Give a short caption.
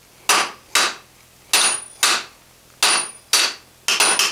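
Team striking on an anvil: a hand hammer and a sledgehammer take turns hitting a red-hot steel hammer-head blank.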